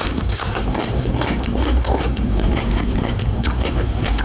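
A person chewing food close to the microphone: a run of quick, irregular wet mouth clicks and small crunches.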